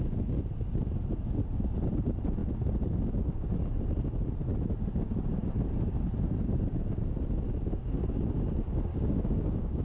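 Steady wind buffeting the microphone over the rumble of a BMW Z4 being driven.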